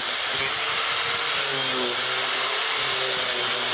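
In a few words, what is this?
power tool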